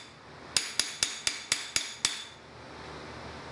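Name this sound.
ratchet wrench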